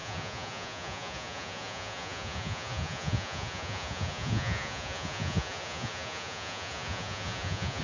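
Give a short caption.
Steady hiss of rain falling over flooded fields, with gusts of wind rumbling on the microphone.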